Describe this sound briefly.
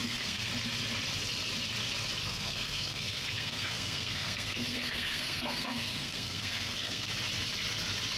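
Whole climbing perch (koi fish) shallow-frying in hot oil in a frying pan: a steady sizzle, with a few scrapes of a wooden spatula turning the fish.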